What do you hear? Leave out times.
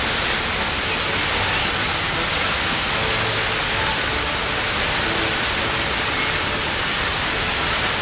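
Floodwater cascading down stone steps.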